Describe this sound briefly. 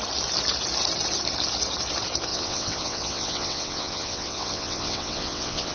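A chicken stew simmering in a wok.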